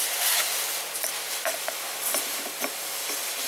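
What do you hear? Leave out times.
Metal parts being handled as a split spacer sleeve is picked up and brought into a lathe headstock's bearing bore: scattered small clicks and knocks with light rubbing.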